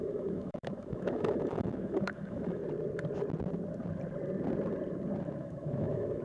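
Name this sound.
underwater water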